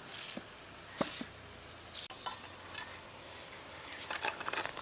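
Steady high-pitched drone of insects outdoors, with a few soft clicks and taps as wet rice paste is scraped off a stone grinding slab into a steel bowl.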